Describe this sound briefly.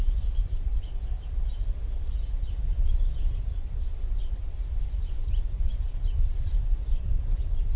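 Low, uneven rumble of wind on the microphone.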